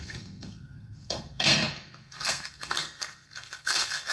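Crinkling and tearing of a foil wrapper and a small cardboard box being opened by hand, in a string of short rustles, the loudest about one and a half seconds in.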